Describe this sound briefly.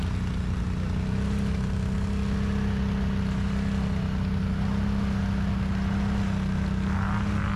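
Quad ATV engine running hard under load in deep mud, its revs holding fairly steady with slight rises and falls as the spinning wheels churn through the mud hole.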